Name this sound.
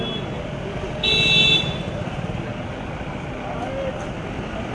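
car horn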